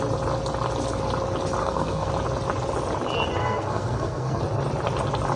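Spiced red gravy with paneer pieces boiling in a frying pan: a steady, even bubbling with fine popping, a faint steady hum underneath.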